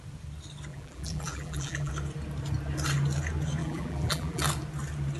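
Fingers rubbing and crumbling flour with egg and olive oil in a bowl, giving soft, crackly scrunching strokes that start about a second in, over a low steady hum.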